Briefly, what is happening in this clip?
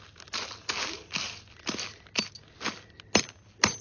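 Claw hammer striking broken red glass inside a plastic zip-top bag on a concrete paver.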